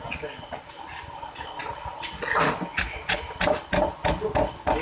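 Crickets trilling steadily in one continuous high note. From about three seconds in, a run of sharp knocks about four a second joins it.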